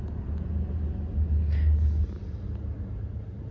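Low, uneven rumble of a hand-held camera microphone being moved as it pans around, swelling for about a second near the middle, with a few faint clicks.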